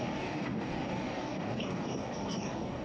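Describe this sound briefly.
Class 47 diesel-electric locomotive passing close by, its engine running and its wheels rumbling over the track, growing louder as it draws level.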